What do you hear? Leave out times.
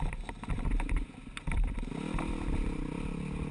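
Four-stroke single-cylinder dirt bike engine ridden on a rocky trail under changing throttle, with stones and chassis clattering.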